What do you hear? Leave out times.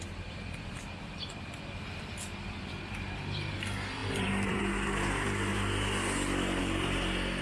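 Street traffic.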